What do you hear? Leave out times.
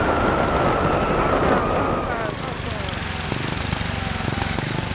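Small single-cylinder mini bike (go bike) engine running under way, with wind rushing over the microphone of the moving bike.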